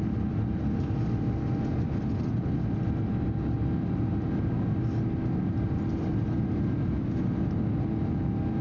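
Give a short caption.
Steady cabin noise of an Airbus A350-900 climbing out after takeoff: the even roar of its Rolls-Royce Trent XWB engines and the airflow over the fuselage, with a low steady drone.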